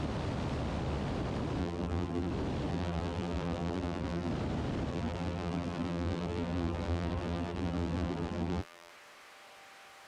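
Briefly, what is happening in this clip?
Light aircraft's propeller engine at takeoff power through the takeoff roll and climb-out, mixed with heavy wind noise on the wing-mounted camera in a steady, even rush.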